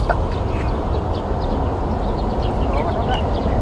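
Outdoor ambience: a steady low rumble and hiss, with faint short high chirps scattered through it.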